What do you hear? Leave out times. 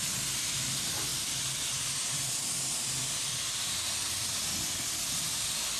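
Gravity-feed paint spray gun hissing steadily as compressed air atomises and sprays epoxy primer; the hiss starts suddenly as the trigger is pulled and holds at an even level, with a low steady hum underneath.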